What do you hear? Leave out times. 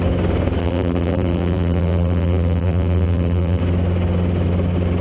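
Robinson R22 helicopter's piston engine and two-blade rotor running steadily, heard from inside the cockpit as a loud, even drone with no change in pitch.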